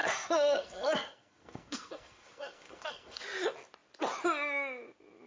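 A person's distressed nonverbal cries: sharp, cough-like sobs and groans in several outbursts, then one long held moan near the end.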